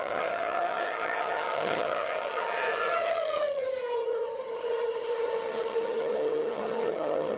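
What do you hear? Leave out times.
A Red Bull Racing Formula 1 car's 2.4-litre V8 engine screaming at high revs.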